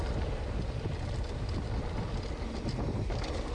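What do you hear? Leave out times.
Steady rush of wind buffeting the camera microphone on a mountain bike descent, with the tyres rolling over sandstone and packed dirt.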